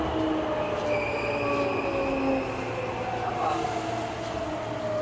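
Hankyu 8300 series train running through a subway tunnel, heard from inside the car: a steady rumble with several whining tones that slowly fall in pitch.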